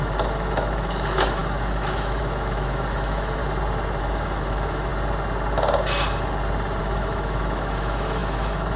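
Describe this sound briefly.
Bauer T-192 Automatic DuoPlay Super 8 projector running, its motor and reel drive giving a steady mechanical hum, with a few short knocks along the way.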